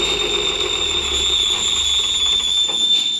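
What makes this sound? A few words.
tractor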